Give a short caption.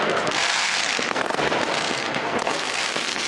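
Many fireworks going off at once: a dense crackle of pops and bangs from bursting rockets and shells, without a break.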